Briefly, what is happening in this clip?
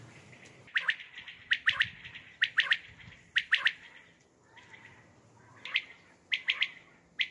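Common quail calling: short sharp notes repeated in quick clusters of two or three, over and over.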